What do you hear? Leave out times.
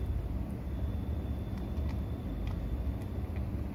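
Steady low rumble.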